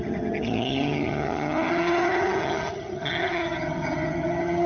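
Holden Commodore hill-climb car accelerating hard away from the start line, its engine note climbing steadily. About three seconds in the revs dip briefly, then build again as it pulls up the hill.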